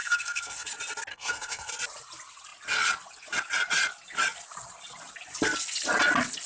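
A stiff brush scrubbing the rusty metal base of a pedestal fan, then, about one and a half seconds in, tap water splashing onto the base in uneven bursts as a hand rubs it clean.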